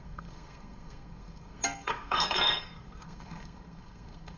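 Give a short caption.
Stainless steel mixing bowl clinking again and again as a carcass is worked in it, about seven knocks spread out, some ringing briefly, over a steady low hum.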